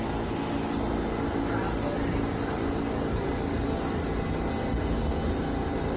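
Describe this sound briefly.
Steady drone of New York City subway cars standing in a station with their doors open, the cars' equipment humming, with passenger chatter in the background.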